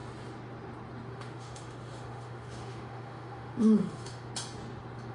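A woman tasting a spoonful of hot dessert, quiet except for a short appreciative "mm" about three and a half seconds in and a faint click just after, over a steady low room hum.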